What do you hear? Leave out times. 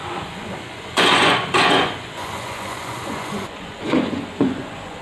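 Kitchen things being handled on a counter: a string of separate knocks and clatters.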